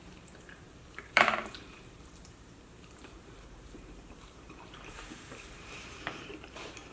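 Close-up eating sounds of chicken wings: quiet chewing and wet mouth noises as meat is pulled off the bone, with a short loud wet smack about a second in and a smaller one near the end.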